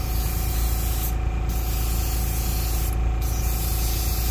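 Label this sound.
airbrush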